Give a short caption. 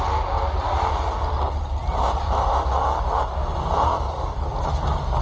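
Engines of off-road trucks revving and running, rising and falling in pitch, over a constant heavy low rumble.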